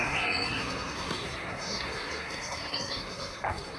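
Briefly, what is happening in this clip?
Small birds chirping and singing in many short, scattered calls over a faint background hush.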